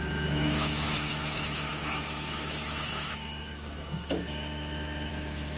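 Taig CNC mill running with a steady motor whine while a brush scrapes and rustles through the aluminium chips on the part for the first three seconds or so, followed by a single sharp knock about four seconds in.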